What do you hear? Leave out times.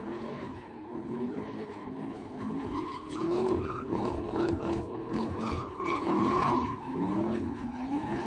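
Car doing donuts.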